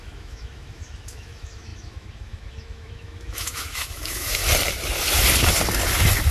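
Wind rumbling on the microphone outdoors. From about halfway through, a louder, steady rushing and rustling noise comes in.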